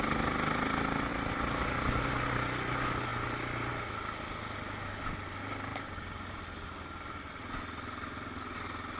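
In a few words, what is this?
motorcycle engine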